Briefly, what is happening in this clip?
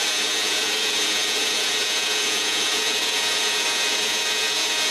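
Personal blender with its bottle on the motor base, running loud and steady as it blends pineapple chunks, pineapple juice and milk.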